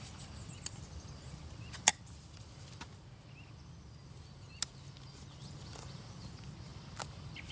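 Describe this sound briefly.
Hoof nippers cutting through a draft horse's hoof wall during a trim.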